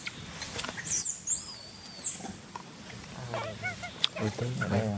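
Baby macaque screaming: one high-pitched, thin cry, rising at the start and then held for about a second, a little after the start.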